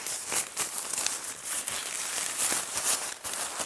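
PU-coated tent fly sheet fabric rustling and crinkling irregularly, with small crackles, as the front door of a tunnel tent is handled and rolled open.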